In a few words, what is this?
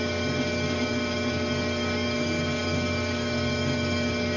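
mains hum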